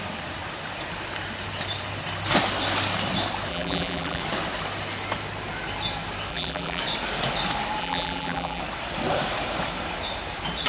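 Shallow stream water running and splashing as an elephant wades in and lies down in it, with a sharp splash about two seconds in. Short high chirps dot the background.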